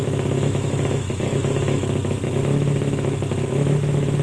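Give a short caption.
Honda C70 with a swapped-in 200cc SOHC C-series engine being kick-started: a few knocks of the kickstarter.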